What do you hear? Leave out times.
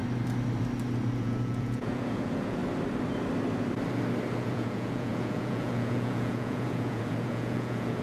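Ship's deck machinery running steadily.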